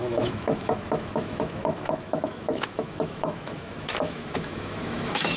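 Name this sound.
knife chopping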